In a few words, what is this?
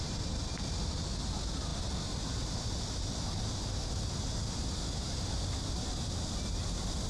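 cicadas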